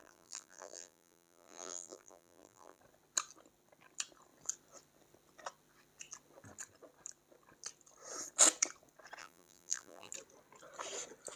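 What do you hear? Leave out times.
Close-miked eating of chicken curry with rice: steady chewing with many quick wet mouth clicks, lip smacks and small crunches.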